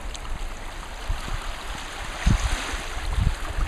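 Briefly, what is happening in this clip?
Small waves lapping and trickling among rocks at the water's edge.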